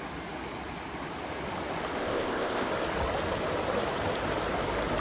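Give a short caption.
Shallow, rocky creek running.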